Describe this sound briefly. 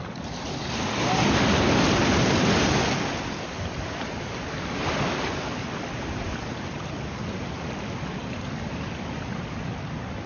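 Ocean surf washing over a rocky shore of boulders and cobbles.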